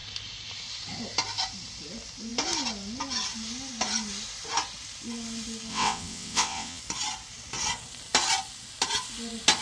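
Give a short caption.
Food frying in a large flat black pan over a wood fire, sizzling steadily, while a metal spatula stirs and scrapes it, clinking sharply against the pan.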